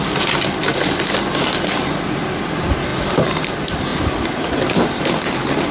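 Plastic mat and cardboard box packaging being handled: scattered light clicks and rustles, with a sharper knock about five seconds in.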